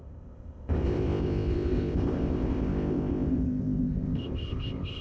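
Sport motorcycle riding under loud rushing wind noise, its engine note stepping down in pitch as it slows. It comes in suddenly about half a second in, after quieter car road noise, and near the end a quick run of short high beeps sounds.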